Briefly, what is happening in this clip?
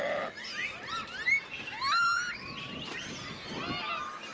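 Many Japanese macaques calling at once: a chorus of short, overlapping coos and squeals that rise and fall in pitch.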